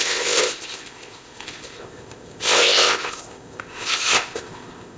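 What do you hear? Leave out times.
Unwrapping and handling a rolled Hagibis cork desk pad.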